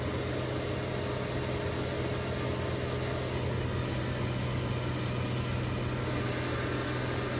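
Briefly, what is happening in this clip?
Silage bagging machine running steadily under load, its engine droning as chopped corn silage is fed through it.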